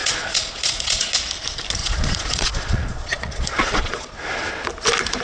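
Scattered, irregular clicks and knocks, with one sharper knock about halfway through and a quick cluster of clicks near the end.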